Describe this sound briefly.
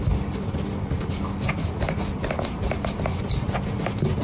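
Metal spoon tapping and scraping as chicken filling is spooned onto rolled-out dough on a wooden board.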